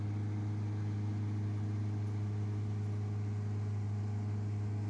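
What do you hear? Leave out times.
Laverda 3890 combine harvester running under load as it cuts standing wheat. Its engine and threshing machinery make a steady low hum over a constant whirring noise.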